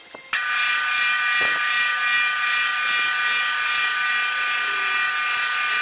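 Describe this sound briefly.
Wood lathe spinning a post oak pen blank.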